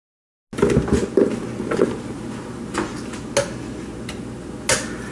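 A table knife scraping flour and tapping against a metal bread machine pan and a plastic measuring cup: sharp clicks about every half second to a second over a soft scraping, after a moment of dead silence.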